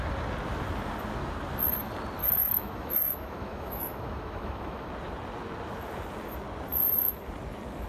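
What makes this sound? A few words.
bicycle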